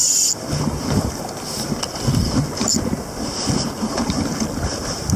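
Wind buffeting the microphone and water slapping against a kayak's hull on the open ocean, with a loud rushing burst in the first half-second.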